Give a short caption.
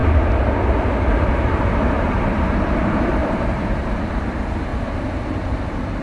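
Airplane taking off: engines at takeoff power, a loud steady low rumble and rushing noise with a high whine that slowly climbs in pitch.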